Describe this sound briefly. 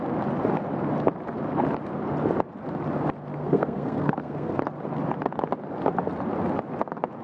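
Steady rain falling through the tree canopy, with many close drops tapping sharply and irregularly on leaves and the wet path.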